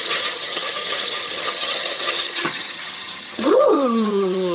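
Pork dumplings sizzling in hot oil in a frying pan after steaming, a steady hiss. About three and a half seconds in, a person gives a drawn-out 'ooh' that rises and then falls in pitch, louder than the sizzle.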